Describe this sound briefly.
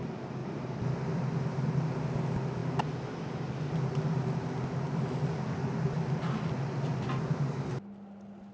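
Kitchen work sounds over a steady low rumble: scattered clinks and knocks of metal utensils, bowls and trays.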